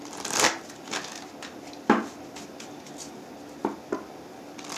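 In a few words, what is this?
playing cards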